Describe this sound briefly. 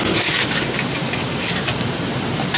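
Small clicks and ticks of paper and craft tools being handled.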